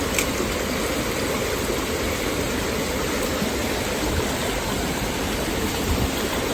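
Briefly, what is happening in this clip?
Shallow stream running over rocks.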